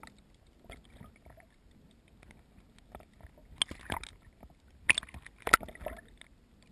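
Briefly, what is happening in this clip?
Muffled water noise picked up by a camera held underwater while snorkelling.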